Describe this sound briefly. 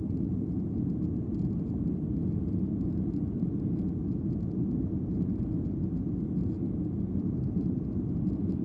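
Steady low rumble of engine and airflow noise inside the cabin of a Boeing 737-800 climbing after takeoff, its CFM56-7B turbofans at climb power.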